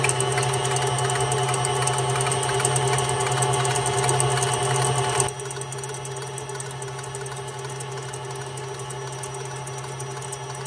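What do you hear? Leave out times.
KitchenAid stand mixer's motor running steadily as its wire whisk beats egg whites in a stainless steel bowl.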